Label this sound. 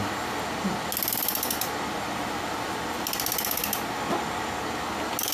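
ratchet wrench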